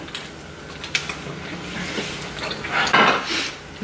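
Light clinks and taps of plates and tableware on a table, a few separate clicks, with a louder noisy sound lasting about half a second about three seconds in.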